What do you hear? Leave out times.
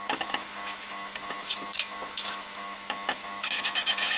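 Soldering iron tip dragging along the pins of a surface-mount chip to clear solder bridges: a few faint taps and scrapes over a steady electrical hum.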